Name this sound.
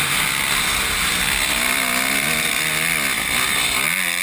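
motorcycle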